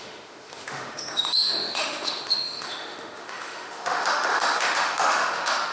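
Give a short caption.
Table tennis ball clicking off bats and table in a short rally, with ringing pings.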